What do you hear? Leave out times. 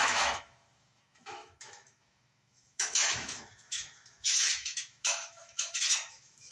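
Metal armor of MC cable being cut through with noisy cutting strokes: two long strokes.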